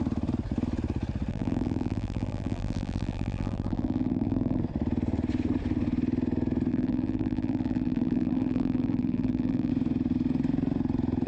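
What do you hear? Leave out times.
Dirt bike engine running steadily under the rider, heard close up from the bike itself.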